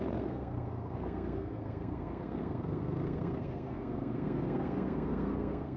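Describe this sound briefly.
Dirt bike engine running under way, revving up and down with the throttle.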